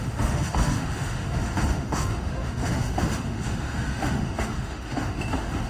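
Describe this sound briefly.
Freight train wagons rolling past: a steady rumble of steel wheels on rail, broken by repeated sharp clicks as the wheelsets cross rail joints.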